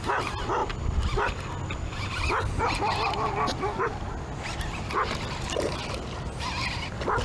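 A dog barking in short single barks at irregular intervals, roughly nine in all.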